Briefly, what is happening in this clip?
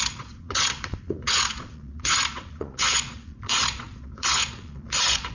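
Socket ratchet backing out a 10 mm bolt.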